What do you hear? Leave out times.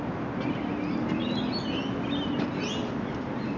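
Birds chirping in short scattered calls over a steady outdoor background hum with a faint low drone.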